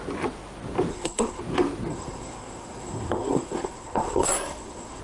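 Steel open-ended spanners clicking and clinking against the adjustment nuts on a lathe leadscrew's thrust bearing as they are nipped up to take out backlash: several sharp metallic clicks, with a louder ringing clink about four and a half seconds in.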